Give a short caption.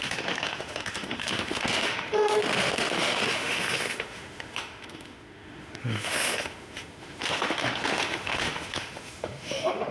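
Plastic bag of paraffin wax pellets crinkling, with the hard wax pellets rattling and clicking as they are scooped by hand, in irregular spells.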